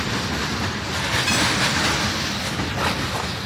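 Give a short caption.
Freight train cars (hoppers, tank cars and boxcars) rolling past close by: a steady rumble and clatter of steel wheels on rail.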